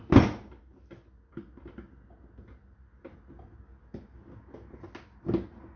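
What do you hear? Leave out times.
Irregular knocks, clicks and clattering at uneven intervals, with a faint steady hum underneath.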